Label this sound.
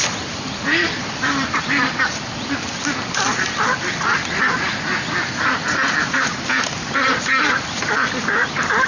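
farm animals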